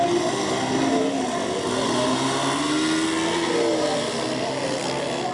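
Several off-road military motorcycles running at low speed, their engines revving and easing off so the pitch rises and falls, with more than one engine audible at once.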